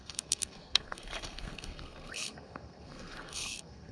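Spinning fishing reel being handled and cranked to bring in line, with a few sharp clicks in the first second, then soft scratchy winding noise and two brief hissy bursts. The line is coming in after pulling free of lake weeds.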